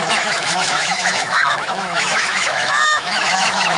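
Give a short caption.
A flock of snow geese calling: a continuous chatter of honks from many birds.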